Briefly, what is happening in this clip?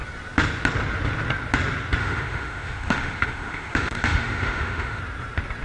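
Aerial firework shells bursting overhead.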